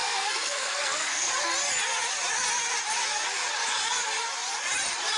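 Several RC off-road race cars running together on a dirt track, their small motors whining and rising and falling in pitch as they accelerate and slow through the jumps.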